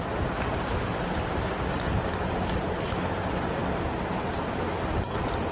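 Eating sounds from a person eating chow mein noodles with a fork: a few short, sharp clicks of fork and mouth, the loudest pair near the end, over a steady background hiss.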